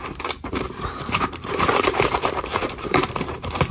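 Cardboard trading-card box and its packs being handled: rustling and crinkling with a few sharp taps, the loudest about three seconds in.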